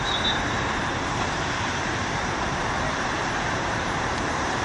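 Steady, even noise of road traffic mixed with wind, with a brief faint high tone about half a second in.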